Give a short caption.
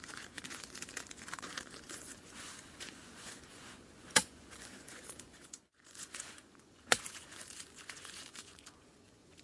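Packaging crinkling and tearing as it is opened and handled, with a few sharp knocks.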